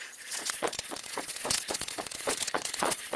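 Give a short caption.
Socket ratchet clicking as it spins a loosened wheel lug nut off.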